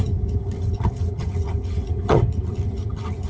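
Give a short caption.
Hands kneading and rolling dough on a floured wooden cutting board: scattered soft knocks and taps against the board.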